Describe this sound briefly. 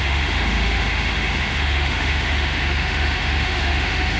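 Propane-fuelled Toyota forklift engine running steadily while lifting a lathe on its steel stand off a pickup's bed, with a few sharp clunks spread through it.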